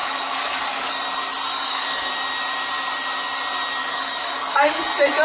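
A steady rush of air with a faint motor hum, like a small electric blower running, holding an even level throughout. Voices break in over it about four seconds in.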